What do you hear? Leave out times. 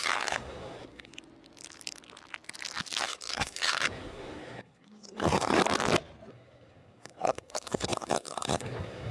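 Car tyre slowly rolling over and crushing objects on asphalt, close to the microphone.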